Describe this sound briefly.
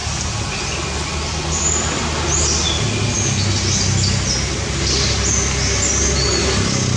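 Small birds chirping, many short high calls scattered throughout, over a steady low rumble.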